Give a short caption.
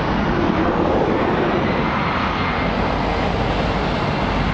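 Condor Airbus A321-211's twin CFM56 turbofan engines: a high whine over a steady rush, growing louder.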